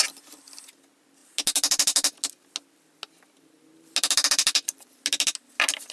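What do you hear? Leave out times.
Hand tools working plywood. First come quiet creaks and clicks of a brace and auger bit boring through the plywood.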